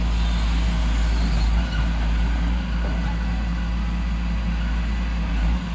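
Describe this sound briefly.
Wheeled excavator's diesel engine running steadily under working load as it digs, its note shifting slightly up and down as the arm and bucket move.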